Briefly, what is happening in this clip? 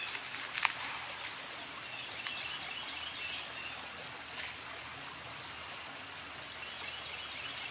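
Birds chirping in short repeated phrases over a steady background hiss.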